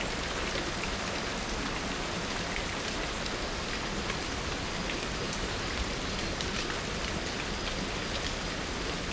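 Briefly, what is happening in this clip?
A steady hiss with scattered faint ticks throughout.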